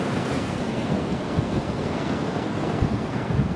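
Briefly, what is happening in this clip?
Ocean surf washing and breaking, with wind blowing on the microphone; the sound grows louder and rougher.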